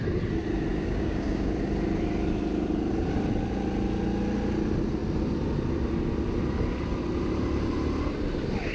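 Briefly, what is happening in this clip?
Go-kart engine running at race pace under the driver, its pitch rising and falling through the corners, with the engines of other karts on the track mixed in.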